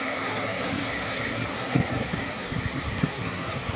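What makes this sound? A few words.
excavator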